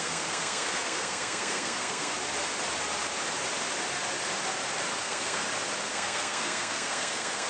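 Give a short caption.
Loud, steady rushing of pumped water pouring through water-park play features, an even hiss with no breaks.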